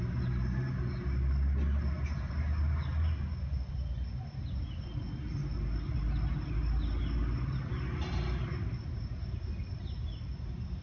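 Outdoor garden ambience: a steady low rumble, louder in the first few seconds, under faint short falling chirps and a thin steady high-pitched tone. A brief rustle about two-thirds of the way through.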